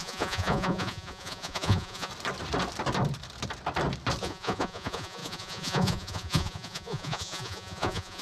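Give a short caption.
Large hailstones and heavy rain hitting a car's roof and windshield, heard from inside the car: an irregular stream of hard knocks, some of them loud, over a steady hiss of rain.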